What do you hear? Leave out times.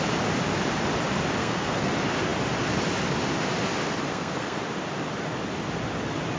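Atlantic surf breaking on a rocky shore: a steady rush of waves that swells and eases slowly.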